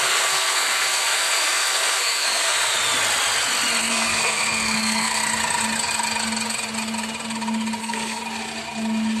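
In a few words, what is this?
table saw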